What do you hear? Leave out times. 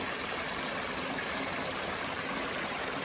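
Shallow creek water rippling over flat stone ledges: a steady, unbroken rush of flowing water.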